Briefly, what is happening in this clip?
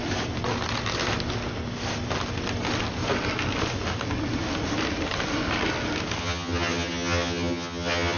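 Ceramic bathroom floor tiles crunching and crackling underfoot as bare feet step on them: scattered, irregular crackles, which the owner takes as a sign that something is wrong beneath the floor.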